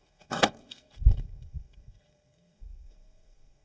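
Handling noise: a brief rustle about half a second in, then a dull knock with a few softer knocks after it, and a faint low rumble near the end.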